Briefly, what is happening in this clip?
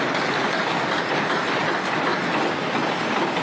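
Mechanical power presses punching sheet metal, a continuous rapid, rhythmic clatter of press strokes over steady machine noise.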